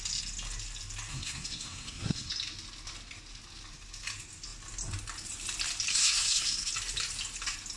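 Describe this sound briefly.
Threadfin fish fillet sizzling in hot oil in a wok as it pan-fries, a steady crackling hiss with frequent small pops.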